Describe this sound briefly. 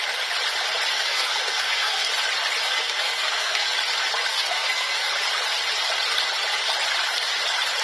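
Waterfall: a steady, unbroken rush of falling water, mostly hiss-like with little deep rumble.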